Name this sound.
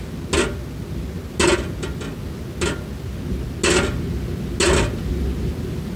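range hood damper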